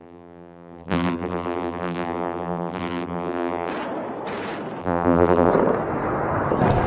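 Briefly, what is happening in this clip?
Aerial bombs exploding in the distance across a city.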